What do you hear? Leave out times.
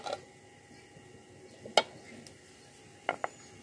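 Wooden spoon knocking against a clay cooking pot while stirring tomatoes into a beef curry.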